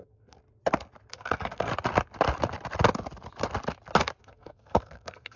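Thin clear plastic bucket handled with a stone block inside it: a dense run of crackles, crinkles and knocks as the plastic flexes and the block knocks against it, starting about half a second in.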